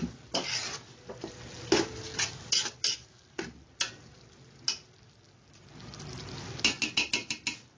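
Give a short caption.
A metal spoon scrapes and knocks against an aluminium pot while ground beef is stirred and fries in its fat.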